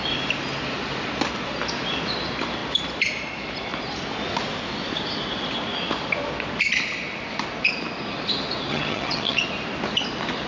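Tennis ball being struck and bouncing: sharp pops at irregular intervals, some in quick pairs. Short high bird chirps sound between them.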